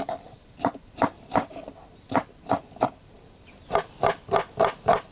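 Kitchen knife chopping tomatoes and onions on a wooden cutting board: sharp knocks of the blade striking the board, about sixteen strokes in short runs. The strokes come quicker, about four a second, in the last second and a half.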